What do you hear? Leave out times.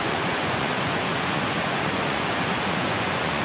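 Steady, loud rush of a swollen, muddy river flowing fast.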